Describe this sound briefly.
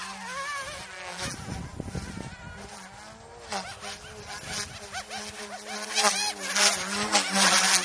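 GOOSKY S2 micro RC helicopter in flight: a thin, insect-like buzzing whine from its electric rotors, wavering in pitch as the throttle changes during manoeuvres.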